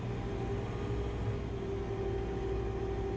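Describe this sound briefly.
Skid steer engine running steadily, heard from inside the cab.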